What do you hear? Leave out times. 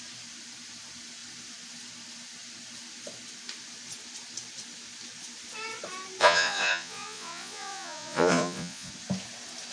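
A potato being peeled by hand over a sink.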